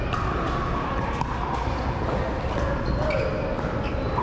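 Pickleball paddles popping against plastic balls: irregular sharp hits that echo in a large indoor hall, over background chatter.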